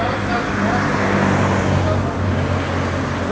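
A vehicle engine idling steadily in the street, a low even hum under traffic noise, with faint distant voices now and then.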